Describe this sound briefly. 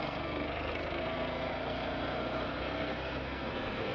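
Yamaha Factor 150 motorcycle's single-cylinder four-stroke engine running steadily while riding along a street, mixed with road and wind noise.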